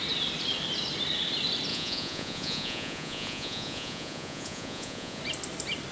Tankwa Town, Northern Cape, South Africa - The Union Burn
An ambisonic-binaural downmix from a Fire Ranger's perspective; the Burning of the art piece The Union, at Afrikaburn 2019